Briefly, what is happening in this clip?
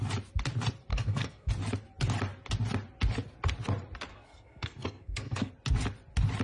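Golden retriever puppy pawing at a plastic pet-food container full of kibble.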